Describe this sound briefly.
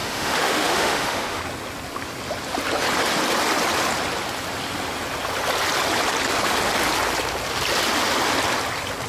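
Sea waves washing in and drawing back.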